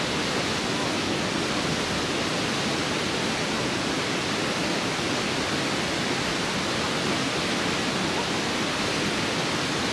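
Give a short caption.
River water pouring over a weir, a steady, unbroken rush of falling water.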